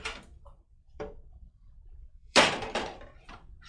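A Panini Immaculate cardboard box and the cards inside it being handled on a table: a few light knocks and taps, and one louder thump with a brief scrape about two and a half seconds in.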